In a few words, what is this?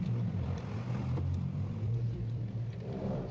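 car engine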